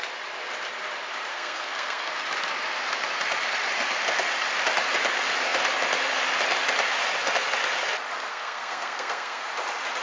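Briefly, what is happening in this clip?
HO-scale model electric train (KS Model 80 series four-car set with an Endo KuMoYuNi 81) running on the layout's metal track: a steady hissing rumble of wheels on rail.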